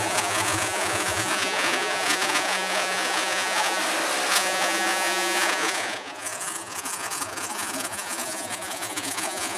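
Pro Mod drag racing cars' engines at full throttle, loud and rising in pitch as the cars launch. Just over halfway through the level drops suddenly to a lower, pulsing engine sound as a car runs down the strip.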